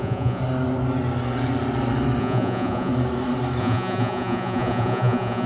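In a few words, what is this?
kart engine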